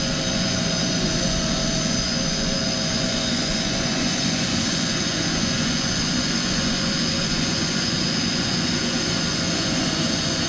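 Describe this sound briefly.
Dassault Falcon 900 trijet's turbofan engines running as it taxis.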